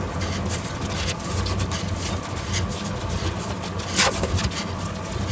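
Fingertips pressing and patting sticky pizza dough out on a floured wooden board: faint, soft, irregular pats and rubbing, with one sharper tap about four seconds in.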